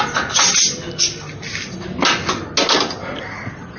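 Spanner clinking on the 17 mm nut of a Royal Enfield Bullet's rear silencer mount at the footrest bolt as the nut is tightened: several sharp metallic clicks at irregular intervals.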